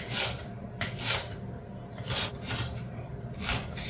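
Chef's knife dicing a yellow bell pepper on a plastic cutting board: faint, irregular chops, about six strokes, with one sharper knock near the end.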